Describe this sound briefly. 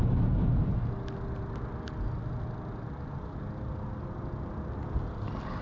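Cabin sound of a 2019 Ford Kuga petrol SUV driving at road speed.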